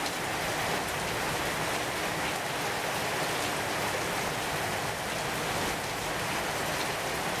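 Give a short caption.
Heavy rain falling steadily on the leaves of a pomegranate tree: an even, dense patter of drops on foliage.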